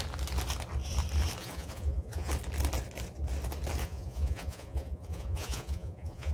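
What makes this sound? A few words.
plastic bag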